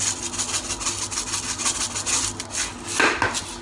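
Dried minced onion shaken from a small plastic spice jar over raw chicken pieces in a plastic tub, a faint fast rattle and patter. From about three seconds in come four sharp clicks and knocks as the jars are handled and set down on the counter.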